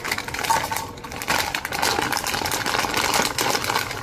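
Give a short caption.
Glass lid of a cut-glass candy dish clinking as it is lifted off.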